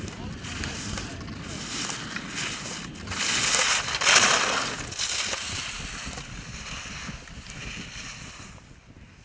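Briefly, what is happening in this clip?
Skis running over snow with wind rushing across the skier's own camera microphone during a training run.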